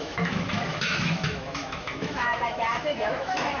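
Washing up by hand: metal pots, bowls and plastic basins knock and clatter several times against a steady wash of splashing water. Voices talk in between.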